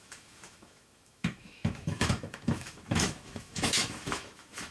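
A softbox being fitted onto the Bowens mount of a Godox SL60W LED video light: a string of irregular knocks, clicks and rattles that starts about one and a half seconds in, loudest near the end.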